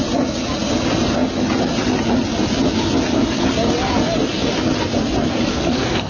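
Narrow-gauge passenger train running past close by: a loud, steady hiss with scattered faint clicks from the passing carriages.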